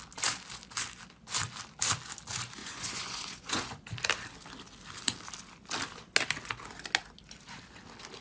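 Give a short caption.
Slime being pressed and squeezed by hand.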